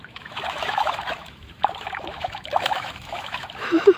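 Water trickling and splashing, with small irregular knocks, as a wire-mesh fish trap is handled in shallow, reedy water.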